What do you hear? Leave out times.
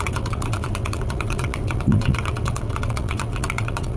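Steady, rapid typing on a Monstargear Ninja87 ARC XD mechanical keyboard with a frosted acrylic case, fitted with lubed linear frankenswitches (TTC Gold V2 housings, Gateron Clear stems, 63.5 g slow-curve springs, Krytox 205g0) and Enjoypbt Sushi PBT keycaps.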